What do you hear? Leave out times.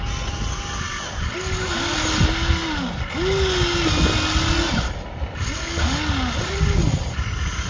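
Small electric motors and gearboxes of a radio-controlled toy excavator whining in short spells, each one rising and falling in pitch as the boom, arm and bucket move, over steady background hiss.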